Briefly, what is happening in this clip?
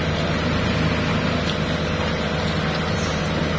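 Heavy diesel engines idling with a steady low drone.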